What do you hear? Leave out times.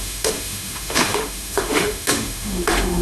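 Bitter gourd and egg frying in oil in a pan, a steady sizzle broken by many irregular clacks and scrapes of a spatula stirring against the pan.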